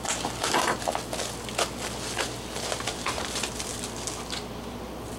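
Plastic wrap being peeled off a foam tray of steak, crinkling and crackling in a few separate snaps that thin out in the second half.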